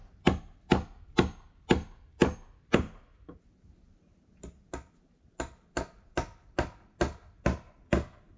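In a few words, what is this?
axe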